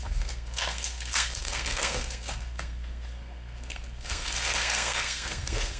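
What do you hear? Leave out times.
Upper Deck hockey trading cards being handled: faint, irregular clicks and flicks of card stock as cards are leafed through and set onto stacks.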